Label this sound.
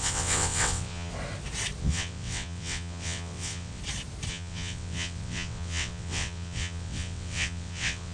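paintbrush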